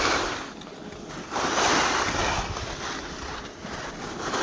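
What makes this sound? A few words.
skis on snow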